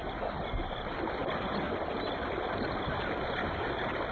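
Shallow water splashing and sloshing in a steady wash as hyena and African wild dogs tear at a kill standing in the water.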